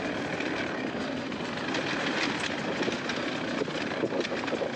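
Dirt bike engine running while the bike is ridden at race pace, blended into a steady, dense rushing noise.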